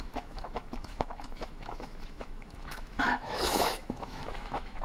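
Close-miked mouth sounds of someone eating raw lobster meat: many short wet smacks and chewing clicks. About three seconds in comes one brief, louder rushing noise.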